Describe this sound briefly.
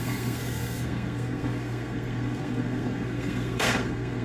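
Kitchen sounds during cooking.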